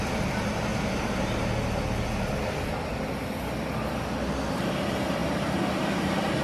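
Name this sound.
road roller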